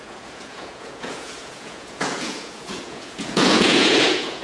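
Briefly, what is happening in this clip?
Loud kiai shouts from a paired wooden-sword (bokken) kata.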